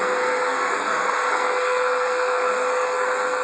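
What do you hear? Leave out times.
Canister vacuum cleaner running steadily: a constant rush of air with a steady motor whine.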